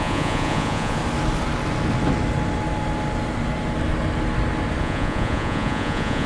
Wasted Sound
‘‘With the wasted sounds it is discussable if the sound is useful or not. It might in most cases not be useful. But what we have to consider is that the sound is often a side product of a very useful thing, which proves again that you have to have waste to be productive.’’